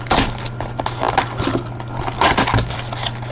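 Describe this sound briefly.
Wrapping and cardboard of a trading-card hobby box being torn open and foil card packs crinkling as they are handled, in irregular bursts of crackling. A steady low hum runs underneath.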